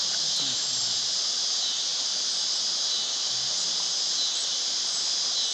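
Steady, high-pitched chorus of insects such as crickets.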